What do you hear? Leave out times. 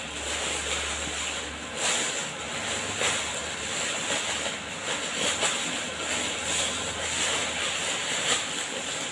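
Clear plastic packaging crinkling and rustling in irregular surges as hands work a folded hoodie out of its bag.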